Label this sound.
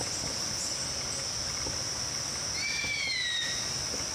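insects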